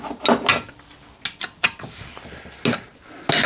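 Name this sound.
metal tools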